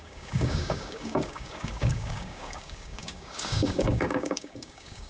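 Wind rumbling on the microphone and handling noise on a small fishing boat. About three and a half seconds in there is a short cluster of knocks and slaps as a just-unhooked sargo is tossed back over the side.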